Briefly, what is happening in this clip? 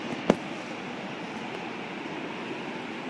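Steady rush of water at a mill's water wheel.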